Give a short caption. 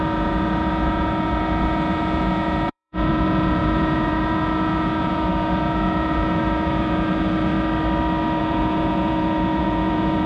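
Monarch 10EE lathe running steadily while turning an aluminium workpiece, a constant drone of several fixed whining tones.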